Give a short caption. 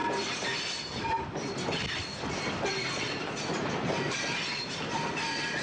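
A freight train of loaded bogie hopper wagons rolling past close by: wheels clattering over the track, with high-pitched squealing from the wheels throughout.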